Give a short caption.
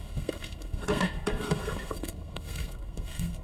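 A metal plate clanking against the rim of a metal pot as grated bottle gourd is tipped in.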